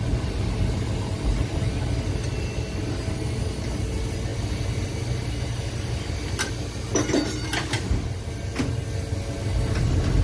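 TECO Line streetcar running along its track, heard from inside the car: a steady low rumble from the car in motion, with a few sharp clicks and knocks about two-thirds of the way through.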